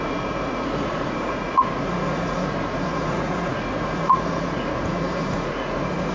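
Tronxy 500 3D printer's stepper motors whining in short on-off runs as it prints. Two short, sharp beeps about two and a half seconds apart stand out above it.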